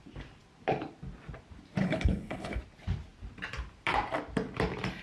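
Plastic hair-product containers knocking and clicking as they are picked up and handled at a bathroom vanity, a run of sharp taps and clatters, thickest about two seconds in and again near the end.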